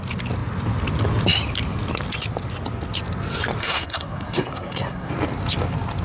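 Close-miked eating: wet chewing and mouth smacks with irregular sharp crunches, the loudest about three and a half seconds in as a crisp kerupuk cracker is bitten, while chicken is torn by hand. A low steady rumble runs underneath.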